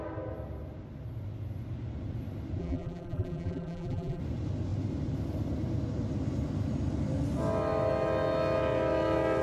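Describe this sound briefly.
Diesel freight locomotive horn sounding a series of long blasts.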